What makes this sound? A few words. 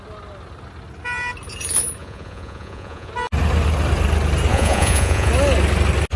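diesel engine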